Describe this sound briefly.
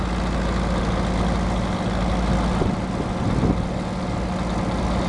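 Caterpillar D6 crawler tractor's diesel engine running steadily at idle.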